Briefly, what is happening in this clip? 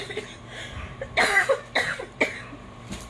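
A woman coughing a few times.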